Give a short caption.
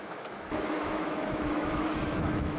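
Jet airliner engines: a steady drone with a held tone as a Japan Airlines Airbus A350 climbs away after takeoff.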